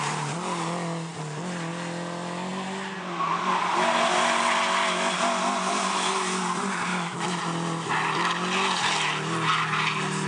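Rally car engine running hard, its pitch rising and falling with the revs, with tyres squealing. It gets somewhat louder about three seconds in.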